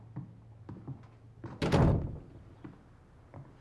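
A wooden room door shutting with a single heavy thunk about two seconds in.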